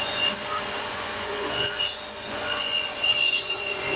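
Table saw cutting a shallow groove along a wooden board, the blade running with a steady high whine over the noise of the cut.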